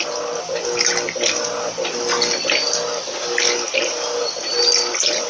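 Electrolux Turbo LT12B top-loading washing machine agitating a full tub: the motor hums in short strokes, about two a second, as the agitator swings back and forth. Water sloshes and splashes through the clothes.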